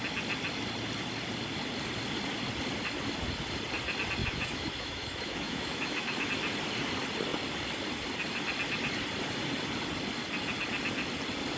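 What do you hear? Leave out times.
Steady rain with wind gusting through coconut palm fronds.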